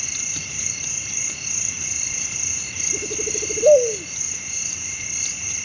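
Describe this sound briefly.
Night insect chorus: crickets trilling steadily in several high pitches.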